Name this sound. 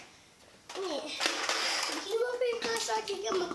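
child voice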